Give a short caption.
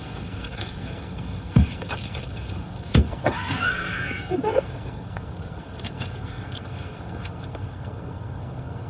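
Automatic car wash heard from inside the car's cabin.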